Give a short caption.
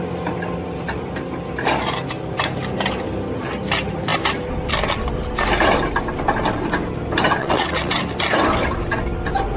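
An excavator-mounted stump splitter tearing into a tree stump: wood cracks and splinters again and again at irregular moments, with mechanical rattling underneath.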